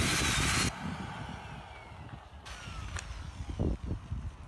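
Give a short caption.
Handheld electric drill with a paddle mixer stirring facade paint in a bucket.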